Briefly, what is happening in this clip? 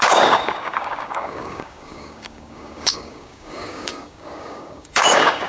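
Browning Buck Mark Camper .22 LR semi-automatic pistol fired.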